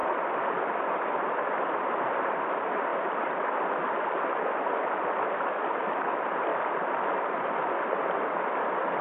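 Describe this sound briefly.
A shallow, rocky river rushing steadily over stones in a continuous watery hiss.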